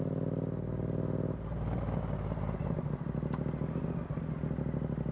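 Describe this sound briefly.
2023 Yamaha XSR700's parallel-twin running through an Akrapovic carbon full exhaust system with the dB killer removed, heard from the rider's position while cruising. The engine note holds steady, with several brief dips where it breaks off and picks up again.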